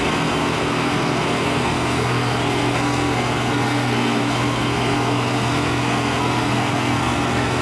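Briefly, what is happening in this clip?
Tracked asphalt paver's diesel engine running steadily as the paver crawls slowly up onto a low-loader trailer.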